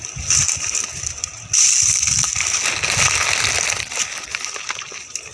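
Footsteps crunching through dry leaf litter and twigs, with brittle brush crackling and rustling as it is pushed aside; a louder, denser stretch of crackling starts suddenly about one and a half seconds in.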